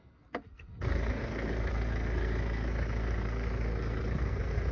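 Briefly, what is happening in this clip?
A few light clicks and knocks of tools at the crankshaft pulley.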